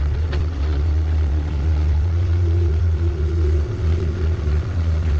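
Off-road vehicle's engine running steadily with a low drone as it climbs a rough, rocky dirt trail, with a faint knock about half a second in.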